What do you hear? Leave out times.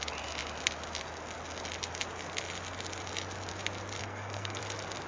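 Small open cooking fire crackling softly: scattered light pops and ticks over a steady hiss.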